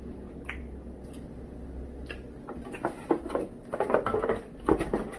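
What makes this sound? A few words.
food container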